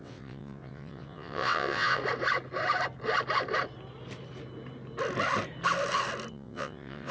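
Spinning fishing reel's drag buzzing in rasping bursts as line is pulled off by a hooked red drum, with two long runs of bursts and a few shorter ones near the end.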